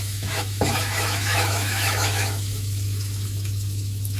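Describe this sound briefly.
Flour sizzling in hot melted butter in a nonstick frying pan as a wooden spoon stirs it through, with a few light spoon strokes.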